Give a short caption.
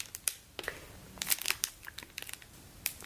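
Clear plastic packaging bag crinkling and crackling as a meat-bun squishy toy inside it is squeezed by hand.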